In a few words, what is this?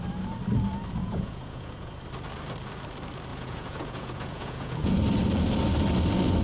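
rain and traffic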